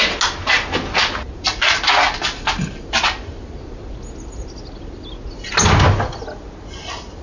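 A quick, irregular run of sharp knocks or bangs, then a faint short falling squeak like a door hinge, and a door shutting with one heavy thud about five and a half seconds in.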